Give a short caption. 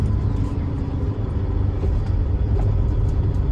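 Small Suzuki hatchback's engine and road rumble heard from inside the cabin, a steady low drone that grows slightly louder as the car moves off in traffic.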